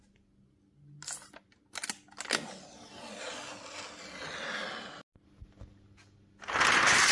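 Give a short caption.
Clear plastic protective film crackling and crinkling as it is peeled off a flat-screen TV's screen, in two loud stretches with scattered crinkles and clicks between.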